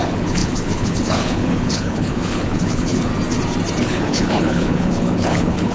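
A black marker writing numbers on paper: faint, short strokes at uneven intervals, with a sharper one right at the start.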